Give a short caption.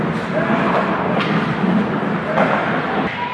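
Ice hockey rink noise during play.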